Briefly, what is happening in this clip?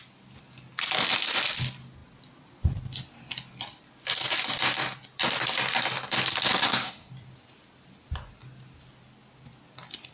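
Utility-knife blade cutting a bar of soap into small cubes.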